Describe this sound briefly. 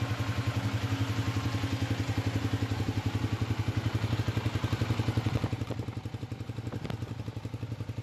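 Ducati Diavel's V-twin engine idling steadily.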